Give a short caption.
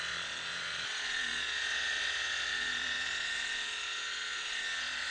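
VEVOR cordless battery power washer running, its small electric pump giving a steady whine while the spray hisses.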